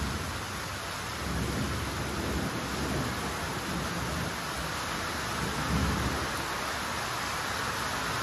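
Steady rain hissing, with low thunder rumbling beneath it. The thunder swells about one and a half seconds in and again, louder, around five and a half seconds in.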